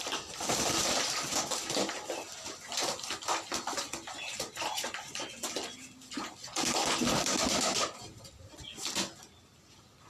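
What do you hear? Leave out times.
Pigeons bathing in a plastic basin, flapping their wings in the water and splashing it about. The sound comes in bursts: a busy stretch early.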